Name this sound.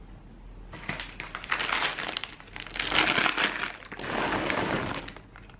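spoon and bowl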